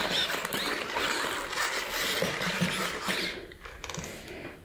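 Sony Aibo ERS-7 robot dog moving its joints: a mechanical rustling with small clicks and one sharper click about two and a half seconds in. It dies down about three and a half seconds in.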